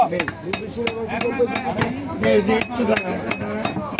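Large butcher's knife chopping beef on a wooden log block: repeated sharp chops at an uneven pace, a couple a second.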